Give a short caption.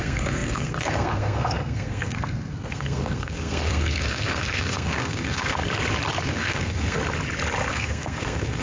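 Soaked sand-cement chunks being squeezed and crumbled by hand in a tub of muddy water: continuous sloshing and trickling, with gritty crackling as the chunks break apart and wet sand pours back into the water.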